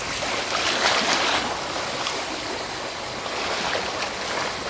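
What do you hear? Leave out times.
Seawater rushing and washing along a sailing yacht's hull under sail.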